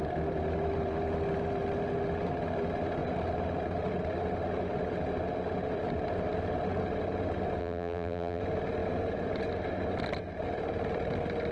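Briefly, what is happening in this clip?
Mini bike's small gas engine running steadily as the bike is ridden along, its pitch rising and falling gently with small throttle changes.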